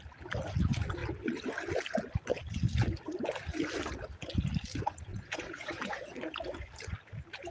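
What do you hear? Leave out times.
Water splashing and trickling around a kayak under way: paddle strokes dipping into the water and dripping off the blades, with small waves lapping at the hull.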